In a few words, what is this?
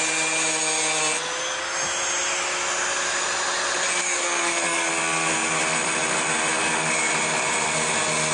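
angle grinder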